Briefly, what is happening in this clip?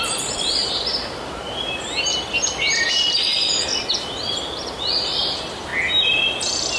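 Birds singing in the forest, with many short chirps and trilled phrases overlapping one after another over a steady background hiss.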